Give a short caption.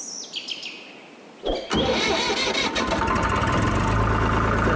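Small birds chirping and calling, with a few sharp clicks.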